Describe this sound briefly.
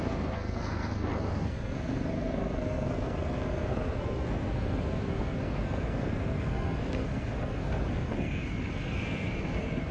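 Vehicle travelling along a gravel road: loud, steady wind noise on the camera's microphone over the running engine and tyres.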